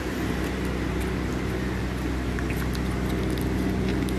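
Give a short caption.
Glitter slime being squeezed and pulled between fingers, giving a run of small sticky clicks and pops.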